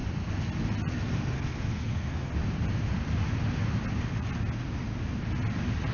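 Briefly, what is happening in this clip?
Freight train of container flat wagons rolling past close by: a loud, steady rumble of steel wheels on the rails, with a few faint clicks.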